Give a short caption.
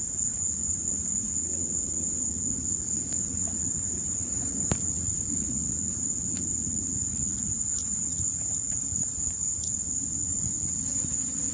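Insects, most likely crickets, trilling as one steady, unbroken high-pitched tone.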